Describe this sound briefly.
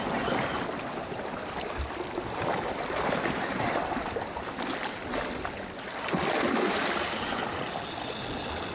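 Sea swell washing against rocks: a steady rush of water with several louder surges as waves break and splash.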